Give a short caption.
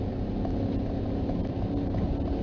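2009 Ford Mustang GT's 4.6-litre V8 engine running hard on a race track, its note rising and falling again and again with the throttle through the corners.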